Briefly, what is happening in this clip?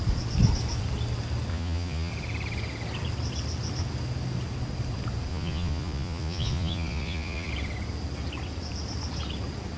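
Outdoor nature sound: a steady high insect drone.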